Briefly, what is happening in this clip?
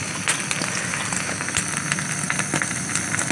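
Crackling and several sharp clicks as the charred, fire-roasted fish is broken open by hand in a metal bowl.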